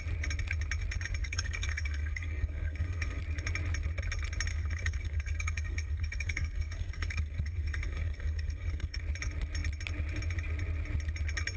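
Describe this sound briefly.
Steady loud rumble of wind on the microphone together with a dryland dog rig rolling and rattling over a dirt track at about 26 km/h.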